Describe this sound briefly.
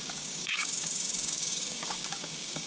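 Insects droning, a high steady buzz that swells and fades in slow waves, with a few sharp clicks.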